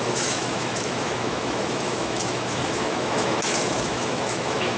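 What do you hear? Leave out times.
Scattered light clicks and taps of a balsa model airplane's wing mount being handled and fitted onto its wooden motor stick.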